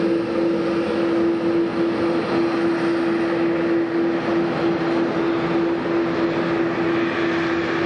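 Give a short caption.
Boeing 747-400 jet engines running at high power for the takeoff roll.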